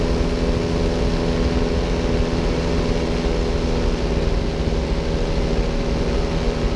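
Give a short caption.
Paramotor engine and propeller running steadily in flight.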